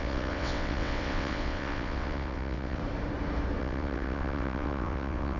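Distant jet-engine noise of an ANA Boeing 787 on final approach with its landing gear down, a steady rushing sound. A steady low hum underneath fades out about two seconds in.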